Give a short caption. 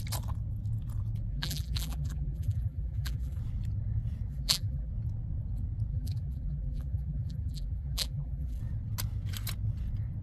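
Plastic fidget pens being handled and fiddled with: scattered sharp clicks and taps of plastic parts, a few louder than the rest, over a steady low hum.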